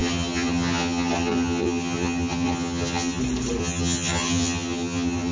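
Pancakes sizzling softly in a cast-iron skillet, with light scattered clicks and taps of a silicone spatula against the pan, over a steady low hum.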